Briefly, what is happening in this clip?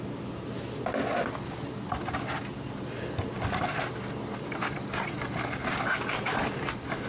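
VHS cassettes and a cardboard sleeve being handled: scattered plastic clicks and taps with light rubbing.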